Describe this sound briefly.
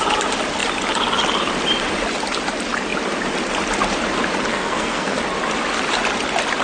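Water trickling and lapping around a small wooden boat being pushed along with a pole, with occasional light knocks.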